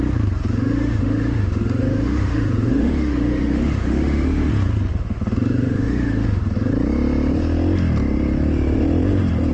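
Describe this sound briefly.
Dirt bike engine revving up and down as it is ridden over a rough trail, with clatter from the bike.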